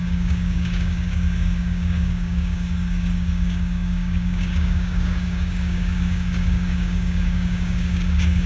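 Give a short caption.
Outboard motor pushing an aluminum fishing boat at a steady cruising speed, with water slapping and ticking against the hull.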